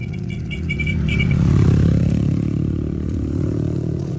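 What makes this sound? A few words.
vehicle engine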